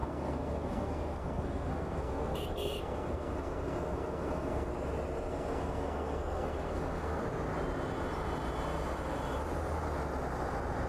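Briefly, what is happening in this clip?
Heavy wind rumble on the microphone over the running single-cylinder engine of a Bajaj Platina 110 motorcycle being ridden.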